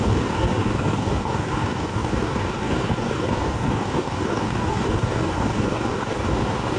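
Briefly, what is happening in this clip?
Steady engine and road noise of a moving motor vehicle, heard from on board.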